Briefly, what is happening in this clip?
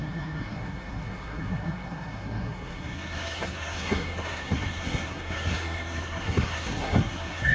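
Wind buffeting the microphone over open water, with a boat's motor humming steadily underneath.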